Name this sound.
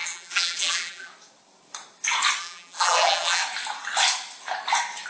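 water splashing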